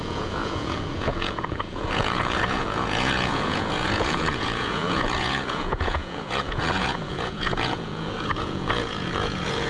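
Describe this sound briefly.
A pack of motocross bikes running together.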